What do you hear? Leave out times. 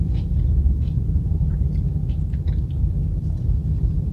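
A man chewing tater tots dipped in ketchup, with scattered short mouth clicks and soft crunches, over a steady low rumble inside a car.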